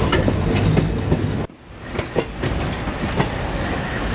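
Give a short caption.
Passenger train coach wheels clattering over rail joints and points, heard from the moving train, with a steady rumble.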